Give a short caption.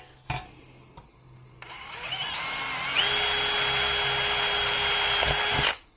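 Cordless DeWalt 18V drill with a 1.5 mm high-speed metal bit drilling out small holes in a sheet-metal equipment bin. It runs in stop-start goes.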